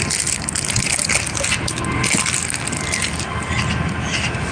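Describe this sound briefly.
Birds chirping.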